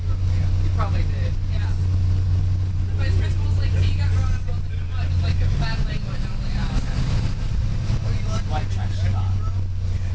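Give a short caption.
Bus engine droning, heard from inside the passenger cabin while the bus is under way; its low pitch steps up and down several times. Faint passenger chatter runs underneath.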